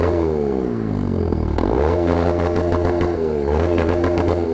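Bajaj Pulsar NS200's single-cylinder engine revved in several quick blips while the bike stands, the pitch rising and falling back each time. The sound comes out through an aftermarket Akrapovic exhaust.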